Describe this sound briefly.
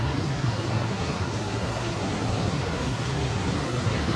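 Wind rushing over the microphone: a steady, deep rumbling noise with no distinct events.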